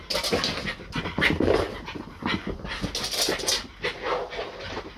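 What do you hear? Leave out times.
French bulldog panting hard in a run of noisy breaths while racing about in a fit of zoomies.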